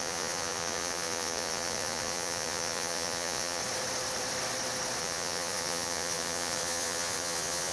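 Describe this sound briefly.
MAN TGX 680's 16.2-litre V8 diesel idling steadily.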